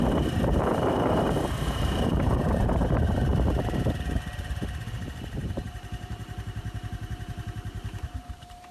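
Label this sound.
vehicle engine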